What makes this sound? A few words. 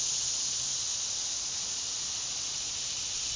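cicadas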